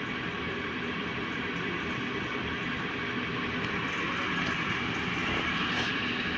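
Steady machine hum that keeps on evenly, with no starts, stops or strokes.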